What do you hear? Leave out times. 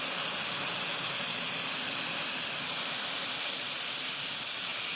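Shark vacuum cleaner running steadily, its crevice tool sucking up glitter around a vacuum dust bin with a constant rushing hiss of air.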